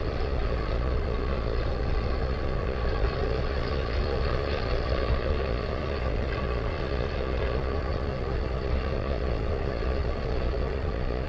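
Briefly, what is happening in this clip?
Steady low rumble and hum of a large container ship's engines and onboard machinery as it passes close by, with faint steady tones over the rumble and no change in level.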